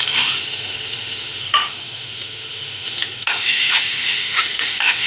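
Minced garlic sizzling in hot ghee in a small steel pan, with a metal spoon clicking and scraping against the pan as it is stirred. The sizzle gets louder about three seconds in as the garlic takes the heat.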